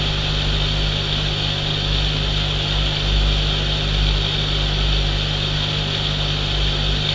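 All Pond Solutions 650 L/H submersible aquarium powerhead running quietly underwater with a steady low hum, its impeller shaft freshly lubricated with silicone oil to stop the impeller noise.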